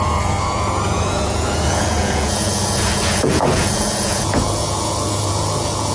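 Electric pasta sheeter on a stand mixer running with a steady motor hum and whine as the egg pasta is rolled. About three and a half seconds in there is a short thump and rustle as a pasta sheet is laid on the wooden board, then a small click.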